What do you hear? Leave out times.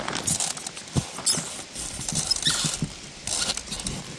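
Nubbed foam insulation panels squeaking and crackling in irregular bursts under shoes as radiant-heating tubing is stepped into place between the nubs.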